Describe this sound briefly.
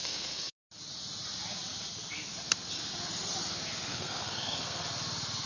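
Steady high-pitched hiss of forest background ambience, with a few faint short chirps and several light clicks.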